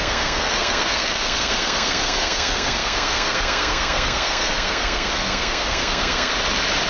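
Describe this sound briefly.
Rough surf: waves breaking and churning in choppy sea, a steady, loud rush of water.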